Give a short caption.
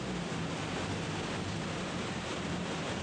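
1977 Datsun 620 ute's four-cylinder engine running hard on a chassis dyno.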